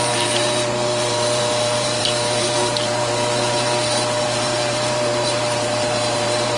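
Electric motor running with a steady, even hum. A couple of faint clicks come about two and two and a half seconds in.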